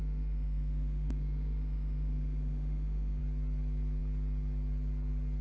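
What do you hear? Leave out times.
Steady electrical mains hum: a deep drone with several higher steady tones over it, unchanging throughout, as picked up by a nest camera's audio feed.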